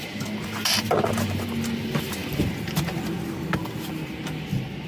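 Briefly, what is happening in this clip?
Scattered clinks, knocks and scrapes of a plastic bucket and tools being handled on a dirt crawl-space floor.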